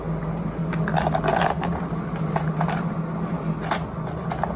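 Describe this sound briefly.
Small plastic dental supplies clicking and clattering as they are handled and set into a clear plastic compartment organizer box.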